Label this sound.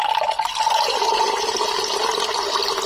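water dispenser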